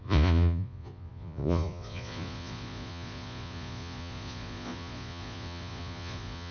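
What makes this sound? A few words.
falling water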